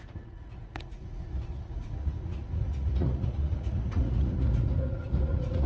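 Protram 205WrAs tram heard from inside the driver's cab as it runs through a track junction. A low running rumble builds as it gathers speed, and the wheels give several sharp clacks over the rail crossings.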